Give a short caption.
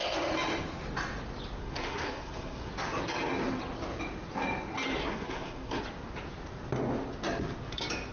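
Kitchen utensils clinking and scraping against metal: a ladle working in a large pot, in irregular short clatters.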